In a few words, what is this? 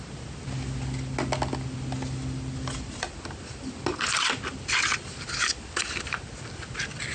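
plastic compact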